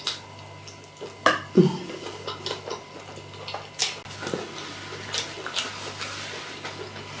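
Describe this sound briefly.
Close-miked eating sounds: wet chewing and lip-smacking, with irregular sharp mouth clicks, as rice and beans porridge is eaten by hand and fingers are licked.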